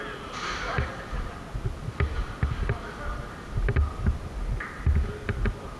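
Footsteps and gear of a player moving through an indoor airsoft course: irregular low footfall thumps mixed with scattered sharp clicks and knocks.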